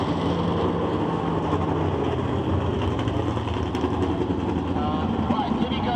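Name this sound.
race car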